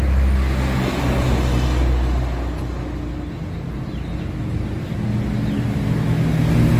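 Road traffic passing: a deep vehicle rumble that dies away about halfway through, then another vehicle's engine drone building near the end.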